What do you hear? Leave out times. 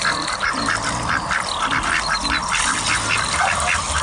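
African goose dabbling and splashing its bill in a bucket of water.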